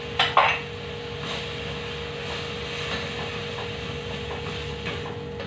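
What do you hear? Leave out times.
Wooden spatula stirring and knocking in a steel cooking pot.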